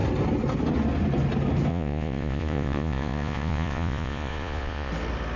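John Deere 204L compact wheel loader running and working through slushy snow, its diesel engine giving a loud, rough low rumble under load.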